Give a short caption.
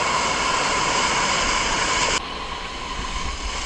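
Whitewater rapids rushing and splashing around a kayak, with water hitting the camera and wind buffeting its microphone.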